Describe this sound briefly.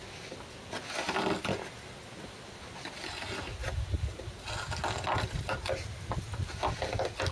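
Mora hook knife carving out the bowl of a spruce spoon: short scraping cuts into the soft wood, coming in irregular clusters with pauses between strokes.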